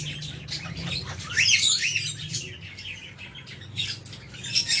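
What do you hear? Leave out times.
A flock of lovebirds chirping and squawking: a dense chatter of short, shrill calls, many overlapping.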